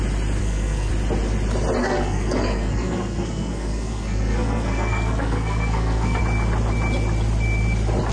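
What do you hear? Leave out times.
Yanmar VIO80 excavator's four-cylinder diesel engine running under hydraulic load while the machine is worked.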